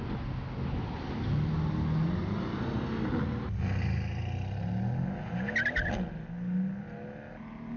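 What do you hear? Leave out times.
Sports car engine accelerating hard on a race track, its note climbing and dropping back at each upshift through several gears.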